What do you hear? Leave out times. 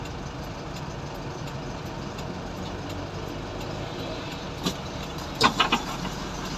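Motorbike and small-vehicle engines running as traffic drives off a river ferry, over a steady low engine hum.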